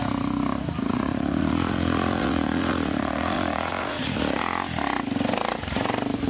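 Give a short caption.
Dirt bike engines running close by, revving up and down unevenly at low speed.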